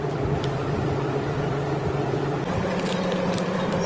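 A steady motor hum that steps up slightly in pitch about two-thirds of the way through, with a few faint clicks near the end.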